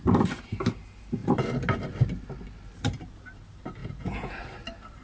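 Thin bonsai wire being handled and twisted with pliers against a shallow plastic pot: a few sharp clicks and light knocks with a short rustle about three and a half seconds in.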